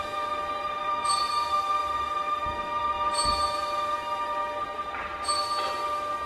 Südviertel, Essen, Deutschland - essen, philharmonie, alfred krupp concert hall, orchestra rehearsal
Im Alfred Krupp Saal der Philharmonie Essen. Der Klang einer Probe des Sinfonieorchesters Teil 2.
Inside the Alfred Krupp concert hall. The sound of a rehearsal of the symphonic orchestra - part 2
Projekt - Stadtklang//: Hörorte - topographic field recordings and social ambiences
Essen, Germany, June 2014